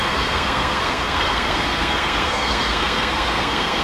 Covered outdoor space, Dnipro, Ukraine - Covered outdoor space [Dnipro]